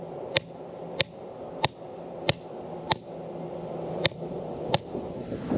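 Hammer striking the top of a galvanized pipe to drive a no-dig fence post spike into the ground: a steady run of sharp metal-on-metal blows, about one and a half a second, stopping about four and a half seconds in.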